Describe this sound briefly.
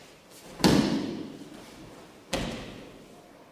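Three impacts on tatami mats, each echoing in a large room.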